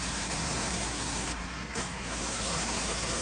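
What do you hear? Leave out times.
Pressure washer running steadily, its water jet spraying against a painted soffit, with a constant low engine-like hum under the hiss of the spray.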